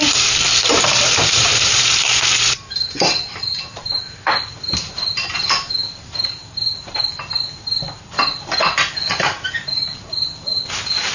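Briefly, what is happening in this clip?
Bacon and eggs sizzling in frying pans.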